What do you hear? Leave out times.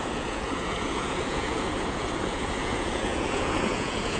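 Steady rush of wind and water, with gusts of wind buffeting the microphone.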